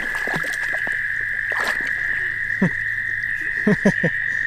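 Frogs calling from the pond: a steady high-pitched trill throughout, with short croaks that drop sharply in pitch about three seconds in and twice around four seconds.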